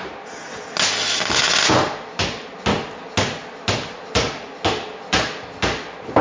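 MIG welder arc crackling on a stainless steel exhaust downpipe: one longer weld bead about half a second in, then a run of short tack or stitch pulses about twice a second.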